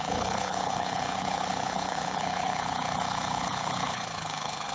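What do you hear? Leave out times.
Suzuki V270 four-stroke engine running steadily under its own power.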